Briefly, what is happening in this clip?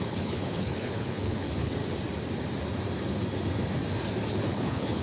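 Freight train's gondola cars rolling past close by, a loud, steady rumble of steel wheels on the rails.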